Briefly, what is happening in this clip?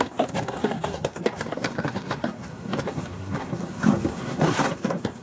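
Mini rail coaster cart clattering along its track.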